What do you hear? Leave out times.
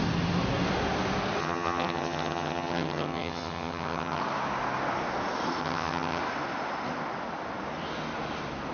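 Road traffic.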